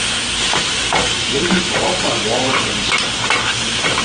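Diced apples frying in a pan with a steady soft sizzle, while a utensil stirs with sharp clinks and scrapes, several of them in the second half.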